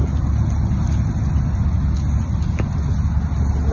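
Steady low outdoor rumble with one faint click about three seconds in.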